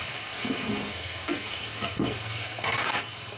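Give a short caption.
Tomato gravy sizzling in a steel kadhai, with sharp metal clinks of kitchen utensils now and then.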